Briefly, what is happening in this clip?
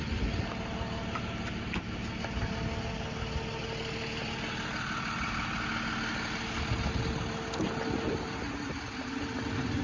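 Cummins 6.7 inline-six diesel idling steadily.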